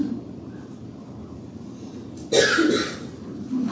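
A person coughing once, a short harsh burst about two and a half seconds in after a quiet pause.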